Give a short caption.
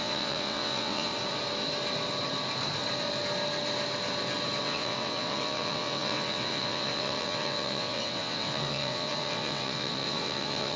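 Double-layer stretch film machine running steadily: a constant mechanical noise with a high, steady whine over it.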